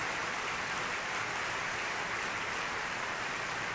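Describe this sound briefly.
Audience applauding in a concert hall. The clapping starts abruptly, eases a little.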